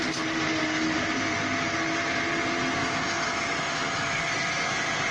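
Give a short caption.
Continuous frying machine running: a steady mechanical hum and hiss from its conveyor drive.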